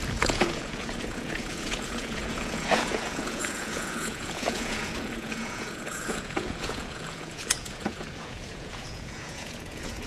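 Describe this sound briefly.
GT Aggressor Pro mountain bike rolling along a dirt singletrack: tyre noise on dirt and leaves, with the frame and drivetrain rattling and knocking over bumps.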